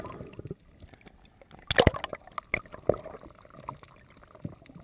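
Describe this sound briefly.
Underwater sound heard through a GoPro's waterproof housing: water gurgling and rushing past the housing.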